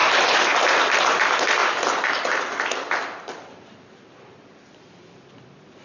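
Audience applauding, the clapping dying away about three and a half seconds in.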